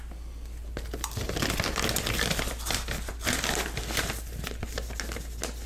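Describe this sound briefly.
Rustling and crinkling with scattered light clicks and clatters of kitchen handling.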